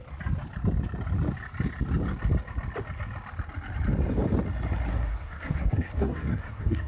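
Uneven low rumble of wind buffeting the microphone over a small boat's 75-horsepower outboard motor running at sea, loudest around the middle.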